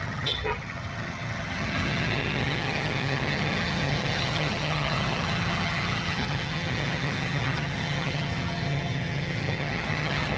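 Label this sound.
pickup engine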